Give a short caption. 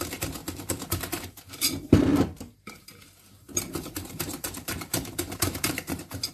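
Wire whisk stirring thick semolina batter in a glass bowl: rapid clicking and tapping of the wires against the glass.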